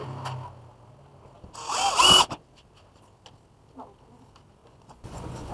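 Electrical tape ripped off the roll in one short, loud screeching pull about one and a half seconds in. A steady low rumble sets in near the end.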